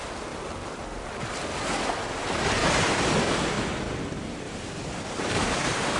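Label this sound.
ocean waves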